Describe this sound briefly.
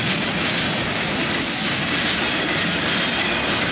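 Freight train's tank cars and covered hopper cars rolling past close by: a steady, loud rumble and clatter of steel wheels on rail.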